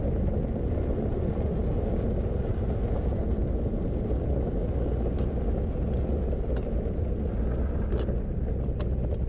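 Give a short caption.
Wind buffeting the microphone of a moving bike rider, a steady loud rumble.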